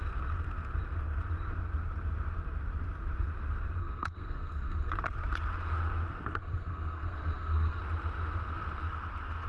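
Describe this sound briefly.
Steady wind rushing and buffeting against a GoPro's microphone during descent under an open ram-air parachute canopy.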